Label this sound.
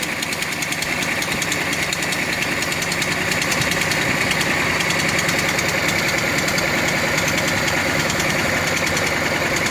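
engine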